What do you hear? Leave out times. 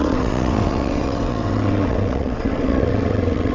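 Suzuki DR-Z400E's single-cylinder four-stroke engine running under way.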